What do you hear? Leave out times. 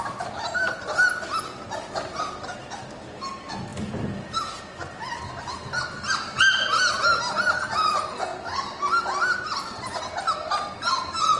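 A litter of four-week-old puppies whining and yelping over one another in high, overlapping calls, with a few dull knocks.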